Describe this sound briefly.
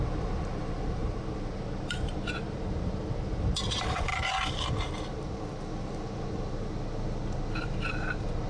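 Metal serving utensils clinking and scraping against a cast iron Dutch oven and ceramic plates as food is dished out, in scattered bursts of short clinks.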